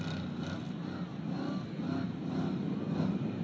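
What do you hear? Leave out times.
Monster bus's engine running as it drives across grass, getting louder as it comes closer.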